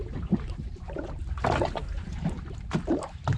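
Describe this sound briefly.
Water slapping and splashing against a small boat's hull in a few irregular bursts, over a steady low rumble.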